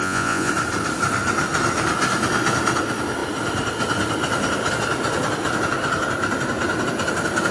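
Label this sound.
steam locomotive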